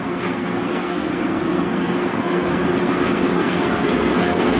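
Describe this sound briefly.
JR 115-series electric train running past along the platform: a steady hum from its MT54 traction motors and wheel noise growing steadily louder as the cars come alongside.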